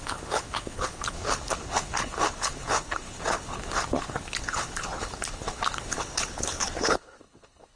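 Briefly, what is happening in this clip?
A person chewing and biting food close to the microphone, with frequent crisp crunches and crackles.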